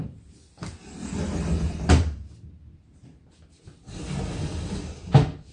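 Wooden furniture being handled: two rubbing, scraping movements, each ending in a sharp wooden knock, one about two seconds in and one near the end.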